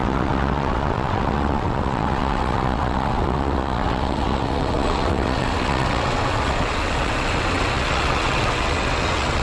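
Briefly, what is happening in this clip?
Car driving along a road: steady tyre and road noise with a deep rumble underneath.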